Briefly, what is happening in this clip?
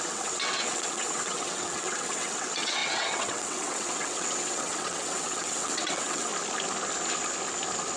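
A metal spoon stirring a pot of mango curry, knocking and scraping against the pot's sides a handful of times over a steady sizzling hiss from the simmering pot.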